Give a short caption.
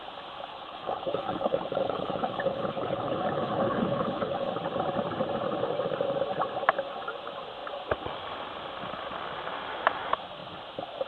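Scuba regulator breathing underwater.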